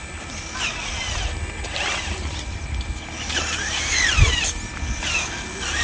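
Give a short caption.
Electric drive motor and gearbox of a radio-controlled model dump truck whining in short revs, each rising and falling in pitch.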